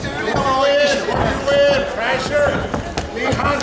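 Shouted voices of corner coaches and crowd around an MMA cage, broken up by a few dull thuds from the fighters' bare feet and kicks on the canvas.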